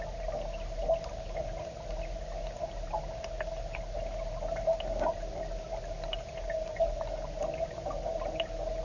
hydrophone recording of water draining back from the high tide into the sea
Sint Jacobiparochie, The Netherlands, November 2014